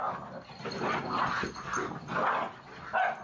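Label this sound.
dog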